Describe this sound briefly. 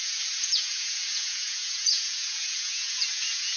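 Male blue-black grassquit singing.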